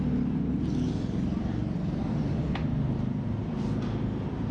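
An engine running steadily close by, with a single sharp click about three seconds in.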